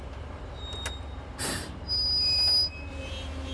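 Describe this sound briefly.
A 225-ton crawler crane's diesel engine running with a steady low rumble.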